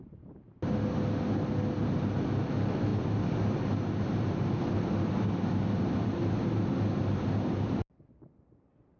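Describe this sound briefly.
Heavy machinery running.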